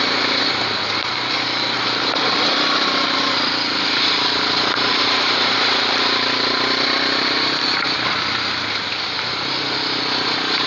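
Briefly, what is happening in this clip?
Quad ATV engine running steadily as the bike rides a rough, wet dirt trail.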